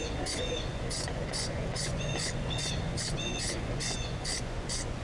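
Ratchet wrench clicking in quick, even short strokes, about two to three a second, as it works a bolt at a Pontiac Grand Prix's alternator.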